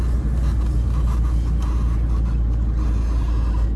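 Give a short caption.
Tofaş car's four-cylinder engine and exhaust heard from inside the cabin while driving, a steady low drone.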